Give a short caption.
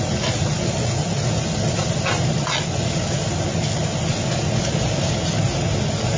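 Diced vegetables and salmon sizzling in a stainless steel frying pan while a metal spoon stirs them, scraping and clicking against the pan now and then.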